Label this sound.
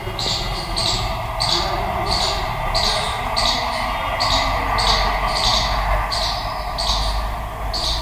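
animal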